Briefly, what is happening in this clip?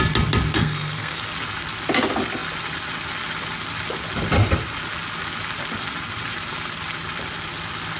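Curry sauce sizzling steadily in a karahi on the hob, with a metal spoon knocking against the pan.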